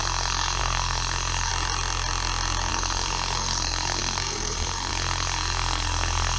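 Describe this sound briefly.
Battery-powered Makita one-handed reciprocating saw running steadily as its blade cuts a groove into a lead egg sinker clamped in a vise.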